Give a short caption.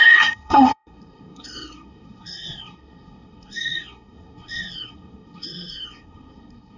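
Kittens meowing.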